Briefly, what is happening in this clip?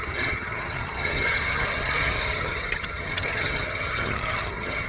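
Pit bike engines revving hard while racing, the pitch rising and falling as the bikes speed up and slow down. A heavy low rumble of wind buffets the helmet-mounted microphone.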